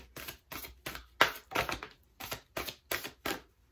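A deck of tarot cards being shuffled by hand, the cards flicking and slapping against each other in quick, uneven strokes, about three or four a second.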